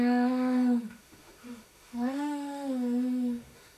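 A voice humming long held notes: one hum ends about a second in, and a second starts about two seconds in, rising slightly in pitch and then falling before it stops.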